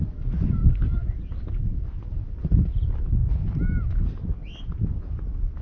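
Footsteps on a dirt path, a short knock roughly every second, over a steady low rumble. A few brief bird chirps come in between.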